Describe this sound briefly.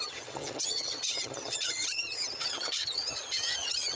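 A flock of laughing gulls calling close overhead: many short, overlapping cries that rise and fall in pitch, one after another with no break.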